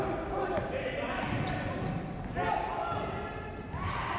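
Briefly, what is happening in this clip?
Basketball game in a gymnasium: the ball bouncing on the hardwood floor under players' shouts and chatter, all echoing in the hall.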